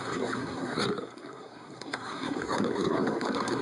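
Paddler settling into a plastic Old Town Predator 13 fishing kayak: a sharp knock against the hull about a second in, then a paddle dipping and splashing in the water during the last second or so.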